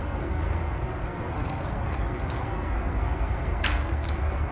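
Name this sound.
cat toy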